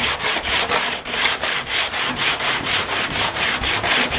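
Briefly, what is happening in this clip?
Hand sanding the cedar-strip interior of a wooden kayak hull with sandpaper on a foam sanding block, in quick back-and-forth strokes.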